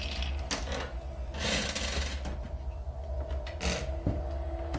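A chest-of-drawers drawer sliding open by itself in several short, jerky scrapes and knocks, over a low steady drone.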